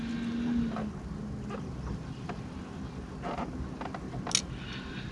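Bass boat's bow-mounted electric trolling motor humming steadily, its pitch stepping down about half a second in as the speed is eased off, over a low rumble of wind and water against the hull, with a few light clicks from the fishing reel and tackle.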